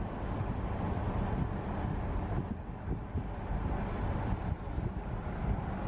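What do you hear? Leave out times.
Steady road noise of a car driving along, heard from inside the cabin: engine and tyre hum with wind.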